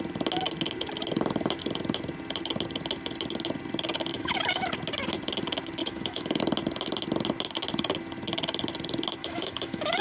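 A wooden pestle pounding chili peppers in a mortar: a quick, uneven run of dull knocks, several a second.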